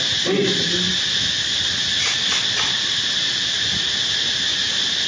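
Steady, high-pitched drone of an insect chorus. Under half a second in, a short vocal sound, a brief call or voice, cuts in once and is the loudest moment.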